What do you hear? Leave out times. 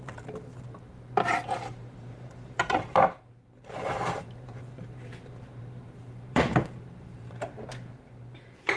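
Kitchen knife chopping a peeled sweet potato on a wooden board.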